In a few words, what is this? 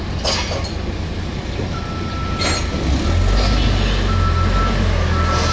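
construction equipment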